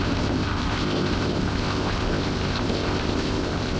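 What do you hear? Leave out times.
Steady rumbling noise of a car on the move, road and wind noise heavy in the low end.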